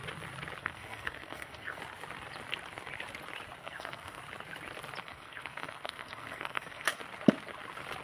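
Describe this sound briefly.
Dense fern and shrub foliage rustling as fern shoots are picked by hand.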